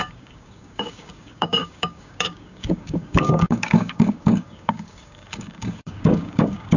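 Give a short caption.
Cleaver chopping meat on a wooden chopping board.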